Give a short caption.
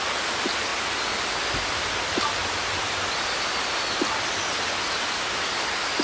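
Steady forest ambience: an even rushing hiss.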